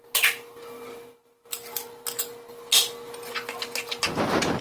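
Spoon clicking and tapping against bowls as soaked chana dal and green chillies are scraped into a bowl of curd, with the sharpest tap about three seconds in. Near the end comes a short wet scraping as the mixture is stirred.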